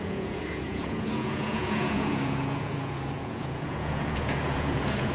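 Road traffic: motor vehicle engines running, their pitch shifting up and down as they go by, with a couple of faint clicks about four and a half seconds in.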